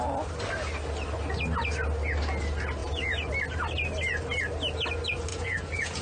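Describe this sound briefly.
Flock of heritage chickens calling.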